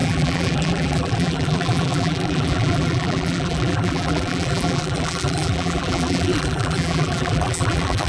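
A steady low hum, with a few faint clicks and taps as a slice of toast is lifted off the wire rack of an open toaster oven.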